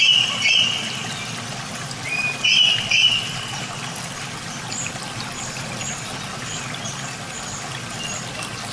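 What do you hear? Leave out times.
River water trickling and flowing steadily, with small birds chirping now and then.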